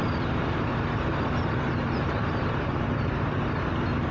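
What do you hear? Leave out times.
Small waves lapping and washing onto a pebble beach, a steady hiss.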